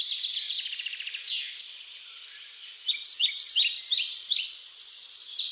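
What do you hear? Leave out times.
Songbirds singing.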